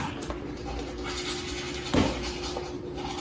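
Manual toothbrush scrubbing teeth, a quiet scratchy brushing, with one sharp click a little past halfway.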